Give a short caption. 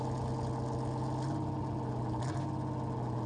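1968 Ford Mustang fastback engine idling steadily through its dual exhaust.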